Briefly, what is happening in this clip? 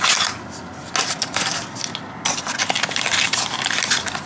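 Cardboard box of a rapid antigen test kit being opened by hand and its foil pouch slid out.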